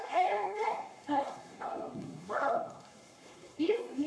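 Indistinct voices in short, broken calls and exclamations, with no clear words.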